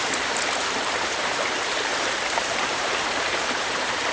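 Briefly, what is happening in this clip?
Rushing water of a fast, rocky stream: a steady, even hiss.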